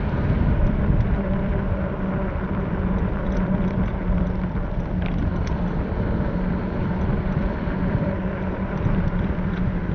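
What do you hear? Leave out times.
Steady road and wind noise from travelling along a paved path, with a constant low hum and a few faint ticks.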